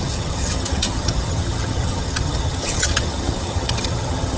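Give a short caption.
Plastic Rubik's-style puzzle cube twisted by hand: irregular sharp clicks as its layers turn, over a low rumble.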